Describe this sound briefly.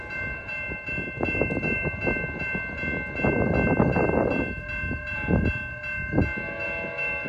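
Level-crossing warning bell ringing continuously in a fast, steady pattern, with a low rumble that comes and goes underneath.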